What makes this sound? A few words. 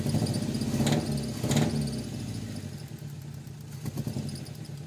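engine cranking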